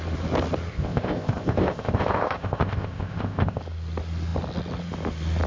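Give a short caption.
Longtail boat's engine running at a steady low drone while under way, with wind buffeting the microphone and water rushing along the hull.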